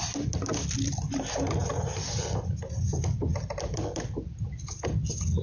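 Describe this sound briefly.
Irregular patter of water dripping and splashing from a raised lift net as fish flap in it and a scoop net is dipped under to collect them.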